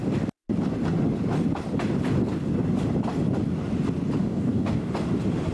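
JNR 50-series passenger coach running along the track: a steady rumble of wheels on rail with repeated clicks over the rail joints, and wind on the microphone. The sound cuts out for an instant just under half a second in.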